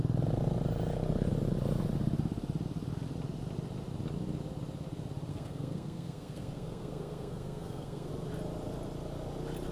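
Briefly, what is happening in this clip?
Motorcycle engine running while riding a rough off-road track.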